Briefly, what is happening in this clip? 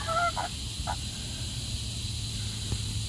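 Domestic geese giving short honks.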